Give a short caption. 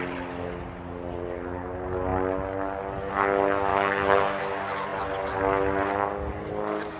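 Pitts Special aerobatic biplane's piston engine and propeller running at display power, the pitch and loudness sliding down and up as it manoeuvres.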